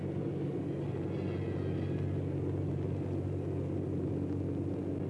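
Steady in-flight drone of a Consolidated B-36 bomber's six piston engines and pusher propellers, a low hum made of several steady tones.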